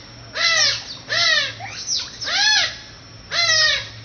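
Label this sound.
animal call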